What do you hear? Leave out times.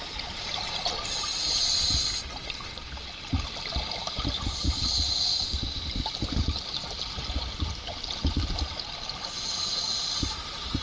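Scuba regulator breathing recorded underwater.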